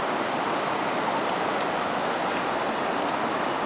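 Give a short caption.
River water rushing steadily over rocks and shallows, an even, constant rush.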